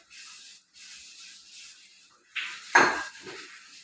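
Cookware clattering on a gas stovetop as pots are handled, with a small clink at the start and one sharp, loud clank about three seconds in.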